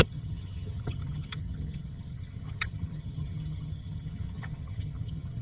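Young macaque eating a ripe mango: a few sharp, wet mouth clicks of biting and chewing, the loudest just after the start, over a steady low rumble and a constant high-pitched whine.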